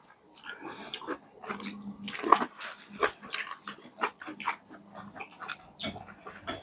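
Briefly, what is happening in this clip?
Close-up eating sounds: wet chewing, lip smacks and crisp bites, a string of short irregular clicks and crunches with no talking.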